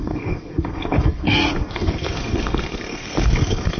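Handling knocks and clatter from a hardtail mountain bike being lifted off the ground and mounted: irregular thumps, the loudest a sharp clack about one and a half seconds in.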